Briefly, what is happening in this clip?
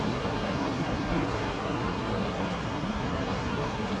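Fast, silt-laden river running in rapids: a steady rush of turbulent water.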